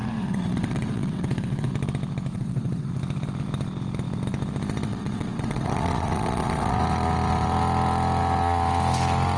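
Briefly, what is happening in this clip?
Backpack brush cutter's small petrol engine running while clearing undergrowth.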